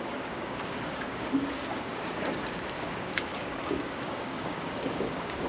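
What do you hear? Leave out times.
Steady rushing noise of wind and river water on open water.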